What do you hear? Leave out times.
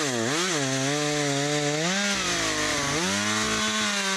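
Husqvarna two-stroke chainsaw bucking a felled tree trunk.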